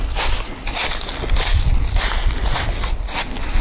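A person walking through dry leaf litter on a forest floor, about six footsteps at a little under two steps a second.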